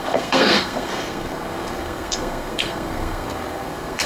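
A survival bracelet's ferro rod being struck with its scraper to throw sparks: one short rasp about half a second in, then two faint ticks past the middle.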